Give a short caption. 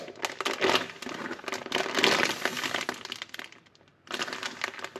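Clear plastic zip bag crinkling and crackling in irregular bursts as rubber-gloved hands squeeze and turn a new, dry sponge inside it.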